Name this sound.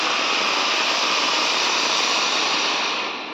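firework fountain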